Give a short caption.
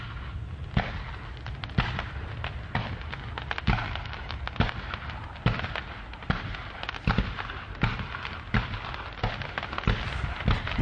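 Aerial fireworks display.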